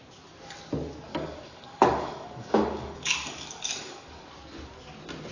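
Metal plates and brass bowls clinking and knocking on a wooden table during a meal eaten by hand, with scattered single knocks, the sharpest about two seconds in. A couple of short hissing sounds come about three and four seconds in.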